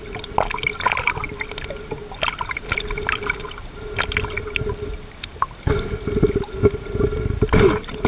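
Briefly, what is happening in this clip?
Muffled underwater sound picked up by a submerged camera: a steady watery hiss with irregular sharp clicks and pops, a few of them louder.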